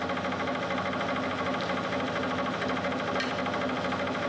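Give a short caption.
Proxxon scroll saw running with its reciprocating blade cutting thin wood: a loud, steady machine sound with many even tones.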